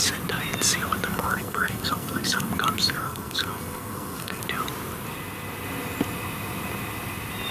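A man whispering close to the microphone, stopping about four and a half seconds in.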